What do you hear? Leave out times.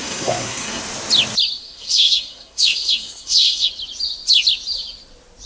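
Birds chirping: rapid runs of short, sharp, high chirps that go on almost without a break.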